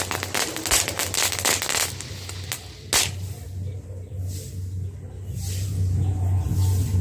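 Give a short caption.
Diwali ground fireworks burning.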